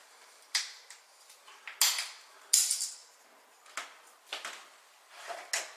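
Hard plastic knocks and clacks as a person kneels and shifts his weight across an acrylic shower pan: about seven sharp, irregularly spaced hits.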